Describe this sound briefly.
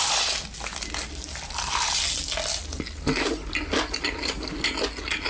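Close-miked eating sounds of stir-fried Indomie Mi Goreng instant noodles with roasted seaweed and kimchi: wet chewing and mouth sounds as a dense run of small smacking clicks.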